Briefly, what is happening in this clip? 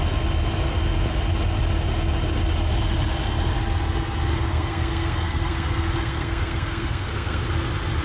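Small centrifugal blower fan running at full speed: a steady rushing of air with a whine of several steady tones. Its outlet is held against a sealed airflow test chamber to build static pressure.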